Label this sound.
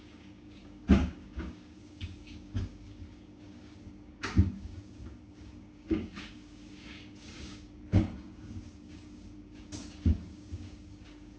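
kitchen cleaning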